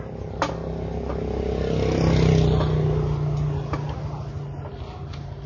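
A motor vehicle engine passing by, swelling to a peak partway through and then fading away. A few light metal clinks of engine parts being handled can be heard.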